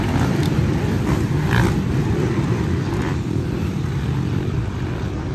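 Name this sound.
motocross bikes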